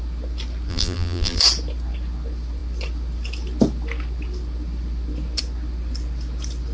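Eating sounds: a metal spoon clicking against a plastic food container and soft chewing of pork souse and rice. One sharp spoon click about a second in is the loudest sound, with a duller knock a couple of seconds later and scattered small clicks throughout.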